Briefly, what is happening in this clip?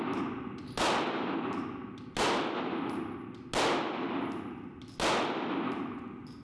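Walther PDP pistol fired one-handed in slow, steady fire.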